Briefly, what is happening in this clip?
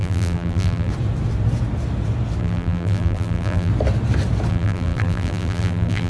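Bristle brush stroking and dabbing stain onto a wooden guitar body: irregular soft scratchy strokes and light taps, over a steady low hum.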